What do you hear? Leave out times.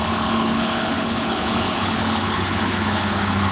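Diesel farm tractor engine working flat out, pulling a weight-transfer sled.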